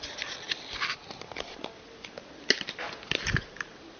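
A small cardboard box being handled and a makeup stick slid out of it: light rustling with many small clicks and taps, and a few louder knocks about three seconds in.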